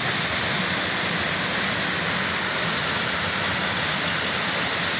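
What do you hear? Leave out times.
Steady rushing of a mountain creek's water, an even hiss.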